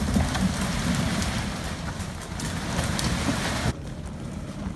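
Hunter WOLF six-wheeled unmanned vehicle pushing through dense brush: a continuous crackling and snapping of branches and leaves. About four seconds in it drops suddenly to a quieter rustle with a few faint clicks.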